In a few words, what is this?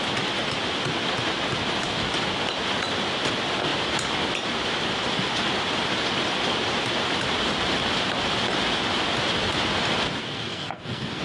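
sledgehammer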